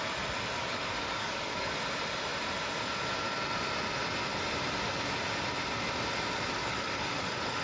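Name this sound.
excavator engine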